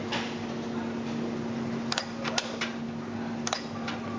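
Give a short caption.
Electric chain hoist humming steadily as it runs.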